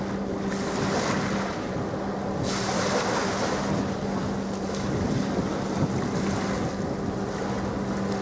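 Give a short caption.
Wind buffeting the microphone over churning water, with a steady low engine hum from the ship and its tugs underneath.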